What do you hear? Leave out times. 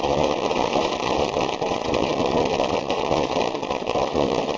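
A dense, continuous barrage of firecrackers and fireworks going off all around, countless bangs and crackles merging into one unbroken rattle.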